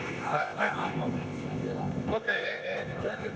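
A man speaking emphatically in Telugu into a handheld microphone, with a steady low hum underneath.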